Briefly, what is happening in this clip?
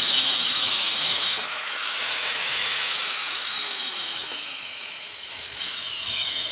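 Angle grinder with a tungsten-carbide-tipped multipurpose wood disc cutting through a rotten board and the nail in it.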